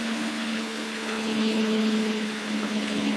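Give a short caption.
Turbocharged, stock-long-block Vortec 4200 inline-six running under load on a chassis dyno, its engine note held and slowly climbing in pitch.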